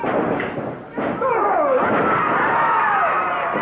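A few heavy thuds of wrestlers' bodies on the ring in the first second or so, then a small studio crowd yelling in many overlapping voices.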